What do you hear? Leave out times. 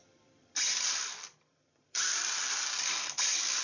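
Kyosho Ultima Pro RC buggy's brushless motor driving its gear drivetrain, with the wheels spinning freely in the air on a stand, in a bench test just after the ESC setup. It runs in two bursts.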